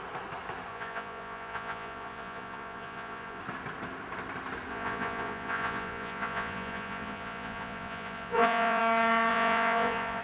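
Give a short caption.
Diesel locomotive hauling a single open freight wagon.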